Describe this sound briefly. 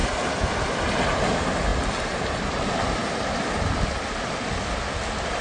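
Fast mountain river rushing over rocks and rapids, a steady noise, with wind buffeting the microphone.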